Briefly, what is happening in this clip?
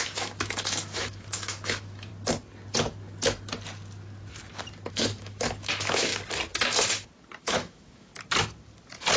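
Slime being kneaded, pressed and stretched by hand, crackling and popping with rapid clicks in irregular clusters.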